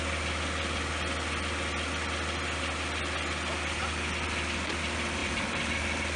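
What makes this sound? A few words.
sawmill engine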